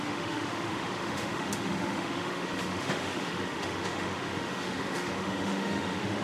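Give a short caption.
NAW trolleybus's electric traction motor whining as the bus drives on.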